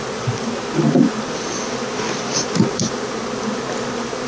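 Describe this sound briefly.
Honeybees buzzing around opened hive boxes: a steady hum, with scattered light knocks and clicks as wooden hive frames are handled.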